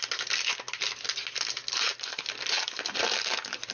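Crinkling and tearing of a 2020 Topps Gypsy Queen baseball card pack wrapper as it is torn open and peeled back from the cards, a dense run of crackles and rips.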